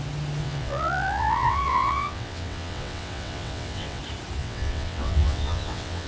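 A chicken gives one rising, drawn-out call lasting about a second and a half, starting about half a second in. A steady low hum stops as the call begins, and faint ticks and low bumps follow.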